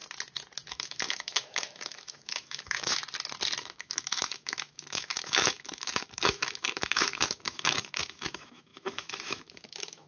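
Foil wrapper of a baseball card pack being torn and peeled open by hand, with irregular crinkling and crackling that dies away about a second before the end.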